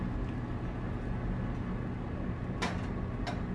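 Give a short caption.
Beaten eggs sizzling steadily in a hot square nonstick pan, over a steady low hum.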